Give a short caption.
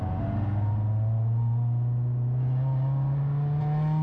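Race car engine under load, heard from inside the stripped cockpit.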